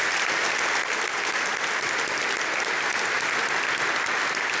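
Audience applauding, with sharper claps from someone clapping close to the microphone at about four a second.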